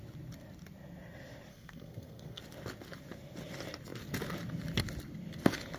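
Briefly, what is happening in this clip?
Footsteps crunching and scraping over loose rock and gravel, uneven and irregular, with a few sharper crunches.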